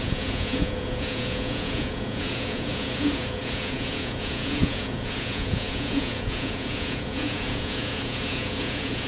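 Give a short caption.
Gravity-feed air spray gun spraying clear coat laced with silver flake.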